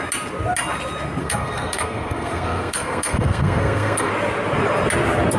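Ratchet torque wrench clicking in sharp, single clicks about every half second to a second while cylinder head bolts on a FAWDE CA4DF3 diesel are tightened.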